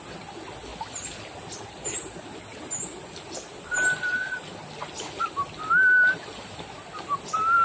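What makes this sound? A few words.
water splashing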